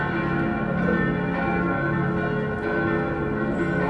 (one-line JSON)
{"title": "Ungelt Square - Ungelt at noon", "date": "2015-04-12 12:00:00", "description": "Combination of Bells at Ungelt square, Sunday 12 pm", "latitude": "50.09", "longitude": "14.42", "altitude": "203", "timezone": "Europe/Prague"}